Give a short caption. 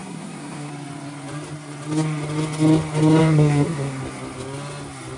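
2005 Arctic Cat Sabercat snowmobile's two-stroke engine idling with a steady buzz.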